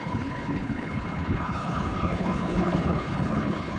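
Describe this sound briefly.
Electric multiple-unit commuter train arriving at a platform.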